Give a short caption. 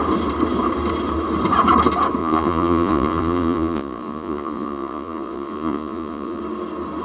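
A Jeep on the move, heard from down at its front axle: steady running noise from the drivetrain and tyres.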